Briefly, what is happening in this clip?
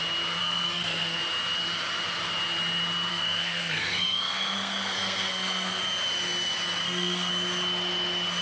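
Random orbital sander running on a cured epoxy and wood slab, hooked up to a dust extractor.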